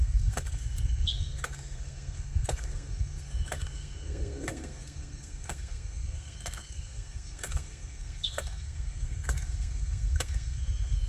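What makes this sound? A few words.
jab planter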